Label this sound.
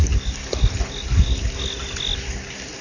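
thunderstorm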